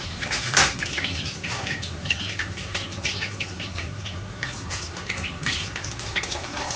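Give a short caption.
Skewered pork belly deep-frying in a wok of hot oil, sizzling steadily with fine crackles and a few sharper pops.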